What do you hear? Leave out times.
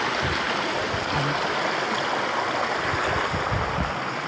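Shallow mountain stream running over rocks: a steady rush of water.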